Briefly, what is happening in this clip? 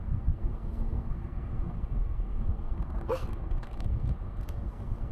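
Steady low rumble and hum from an air cooler's fan blowing past a clip-on microphone, with small rustles and clicks as a wrapping is pulled off a packaged toy kitchen set.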